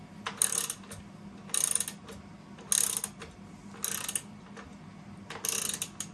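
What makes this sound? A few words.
socket ratchet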